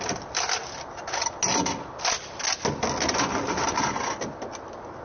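Nerf Recon CS-6 blaster being taken apart by hand: plastic clicks, snaps and rattles as its parts come off. A quick run of sharp clicks over the first three seconds or so, then quieter handling.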